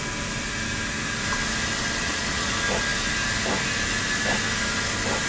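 Flow-through ultrasonic tank running with its circulation pump feeding water in through a hose: a steady hiss with several high steady tones and a low hum. From about two and a half seconds in comes a short gurgle of water, repeating roughly once a second.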